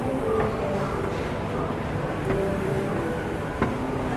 In the MRT station hall, Sony ECM-MS907, Sony Hi-MD MZ-RH1